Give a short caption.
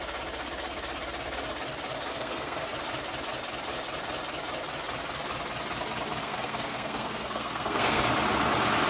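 Ursus C-360's four-cylinder diesel engine running, first at idle.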